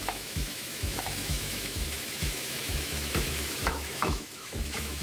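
Ground beef and diced vegetables sizzling in a hot skillet while a wooden spoon stirs them, with repeated knocks and scrapes of the spoon against the pan.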